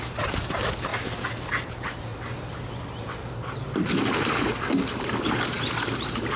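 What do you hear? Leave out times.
Water splashing and sloshing in a plastic kiddie pool as a Keeshond wades in and lies down.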